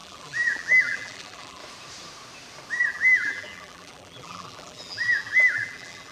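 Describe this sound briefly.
Forest birdsong.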